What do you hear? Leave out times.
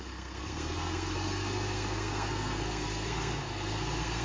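Diesel engine of a Caterpillar backhoe loader running.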